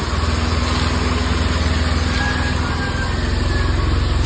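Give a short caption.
Maruti Suzuki WagonR hatchback driving slowly up and pulling alongside.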